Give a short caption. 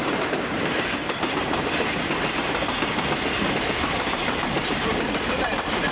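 Electric-hauled freight train passing close by.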